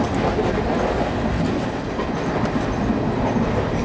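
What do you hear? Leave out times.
Passenger train coach running, heard from inside the carriage: a steady loud rumble of wheels on the rails.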